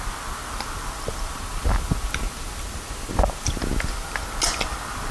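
Close-up mouth sounds of someone eating fufu and peanut soup by hand: soft, wet chewing and lip smacks, with scattered sharp clicks. The loudest smack comes about four and a half seconds in.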